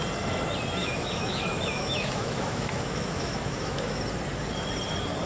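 Outdoor ambience: a steady background noise with a short run of high chirps about a second in and a thin, repeating high trill throughout.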